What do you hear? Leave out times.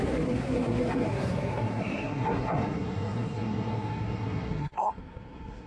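Kintetsu 'Kagirohi' charter train pulling out along the platform: steady running noise with a motor whine that slowly rises in pitch as it gathers speed, and the wheels clacking over rail joints several times.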